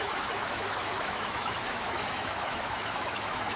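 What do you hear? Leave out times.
Steady rushing of floodwater in the swollen Daduru Oya river, an even hiss-like flow with no pauses.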